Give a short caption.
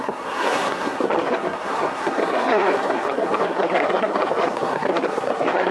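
Wind buffeting the microphone on the open deck of a moving ship.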